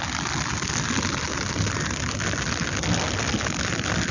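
Rain falling steadily: an even hiss made of many fine drop ticks.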